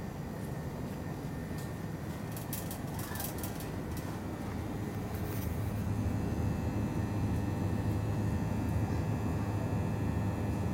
Ruppichteroth, inside super market
recorded june 25th, 2008, around 10 p. m.
project: "hasenbrot - a private sound diary"
Ruppichteroth, Germany